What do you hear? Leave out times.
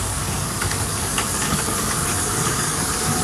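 Steady hiss.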